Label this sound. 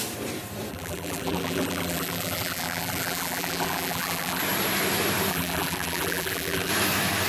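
freight train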